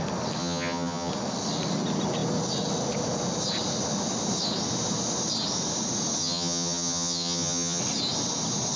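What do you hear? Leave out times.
Insect chorus.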